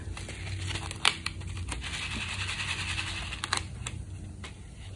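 A thin acetate sheet being pressed down and handled by hand over a shaker card, giving a faint crinkling rustle with a few light plastic clicks.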